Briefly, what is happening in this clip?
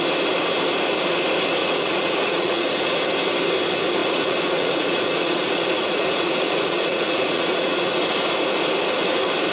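YiHua 853D hot air rework gun blowing steadily, a constant rush of air from its fan, while it heats a tiny surface-mount capacitor to desolder it.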